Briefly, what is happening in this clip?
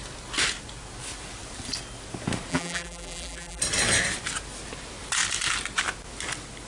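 Small glass cartridge fuses rattling and clicking in a clear plastic storage box as the box is fetched and handled.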